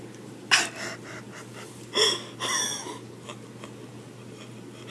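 A person's sharp, breathy gasps: one just under a second in, then two close together a little after two seconds, followed by a few faint small sounds.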